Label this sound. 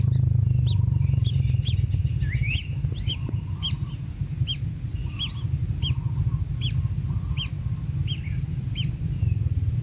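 bird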